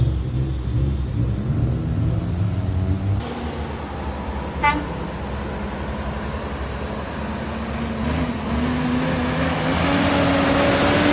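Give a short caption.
Heavy semi trucks' diesel engines running.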